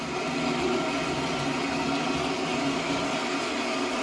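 Steady whirring hum of a small motor, unchanging throughout.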